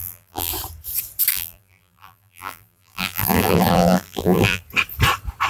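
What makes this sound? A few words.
dog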